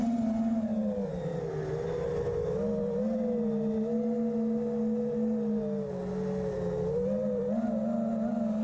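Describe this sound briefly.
Small motor running at high revs, its pitch wandering up and down with the throttle.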